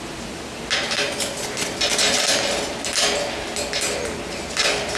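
Irregular scrapes, clicks and rustles of a young sun conure clambering on the cage bars and a hanging toy, starting about a second in.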